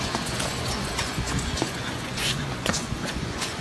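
Light footsteps on concrete, a few scattered clicks over a steady low rumble of wind on the phone's microphone.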